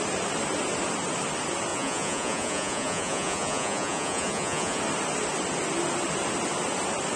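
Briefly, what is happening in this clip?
Steady rushing background noise of a large indoor sports hall, even and unchanging, with no clear shouts or footfalls standing out.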